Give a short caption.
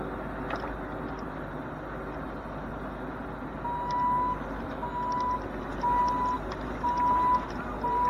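Bobcat E42 mini excavator's diesel engine running steadily while the bucket digs.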